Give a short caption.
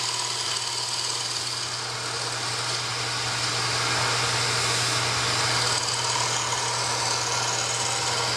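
Logan metal lathe running steadily while its cutting tool turns down the corners of a square glued-up wooden blank, together with a vacuum hose held at the cut drawing away the fine dust.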